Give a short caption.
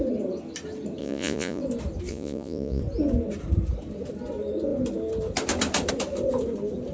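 Many domestic pigeons cooing at once, a steady overlapping chorus of low, wavering coos.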